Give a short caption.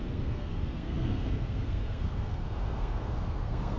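Wind rushing over the microphone together with the low road rumble of a car driving at speed, a steady noise with no engine note standing out.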